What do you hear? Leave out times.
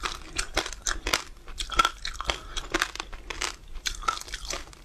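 Close-miked crunching and chewing of frozen passion fruit pulp coated with buckwheat and black seeds: dense, crackly crunches all through, mixed with a metal spoon scraping and scooping the seeds off a wooden board.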